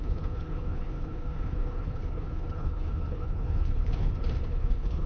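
Dennis Trident Optare Olympus double-decker bus on the move, heard from the passenger deck: a low engine rumble with a steady whine. About four seconds in it grows louder, with rattling.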